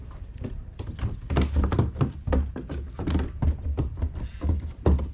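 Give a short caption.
Plastic kayak hull knocking and thudding against a wooden dock as it rocks.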